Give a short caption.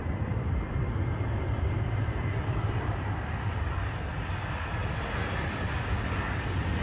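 Jet engines of a low-flying three-engine FedEx cargo jet on landing approach with its gear down.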